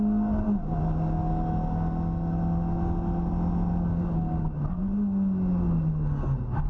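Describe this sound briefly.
Rally car engine at high revs, heard from inside the cabin.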